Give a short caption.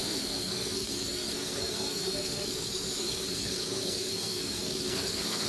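Steady hiss with a high whine and a low hum from running shop machinery.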